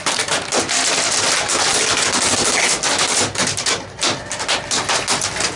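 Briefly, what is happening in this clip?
Airsoft gunfire: dense rapid cracks and clicks from several airsoft rifles firing.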